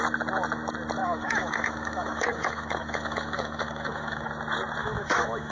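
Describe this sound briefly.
Airsoft guns firing out in the field.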